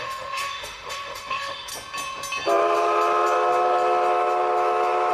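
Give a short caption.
Steam whistle of Everett Railroad No. 11, a 1920 Alco 2-6-0 Mogul, blowing the grade-crossing signal: two long blasts, a short one and a final long one, several tones sounding together.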